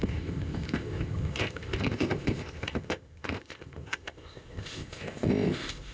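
Mitsubishi Fuso Fighter truck's diesel engine heard from inside the cab: a steady low rumble under many sharp knocks and rattles as the truck rolls over a rough dirt road, with a heavier thump about five and a half seconds in.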